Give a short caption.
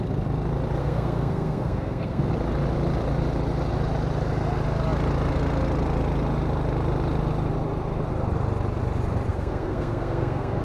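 Honda ADV150 single-cylinder scooter engine running under way, its note rising and falling with the throttle, over road and wind noise.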